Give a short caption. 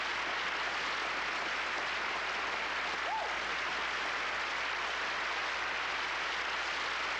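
Audience applauding steadily, a dense, even clapping with no break.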